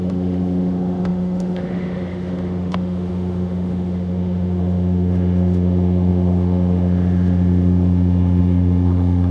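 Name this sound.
garbage truck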